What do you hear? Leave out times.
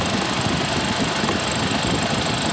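Club Car golf cart's petrol engine running steadily under the load of towing a rider on a mattress, with a dense, fast rattle throughout.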